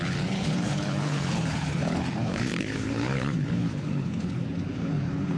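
Four-stroke Husqvarna factory motocross bike engine being ridden hard, its pitch rising and falling as the throttle opens and closes through the corners.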